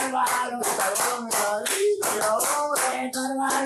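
Hand clapping in a steady rhythm, about three claps a second, under voices singing a drawn-out football chant.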